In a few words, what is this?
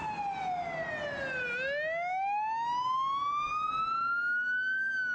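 siren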